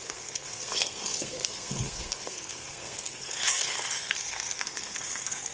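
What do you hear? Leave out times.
Garden egg and spinach sauce sizzling in a frying pan.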